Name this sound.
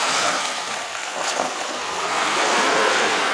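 water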